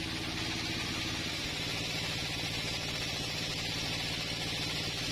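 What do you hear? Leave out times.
Band sawmill running steadily while its blade saws lengthwise through a log.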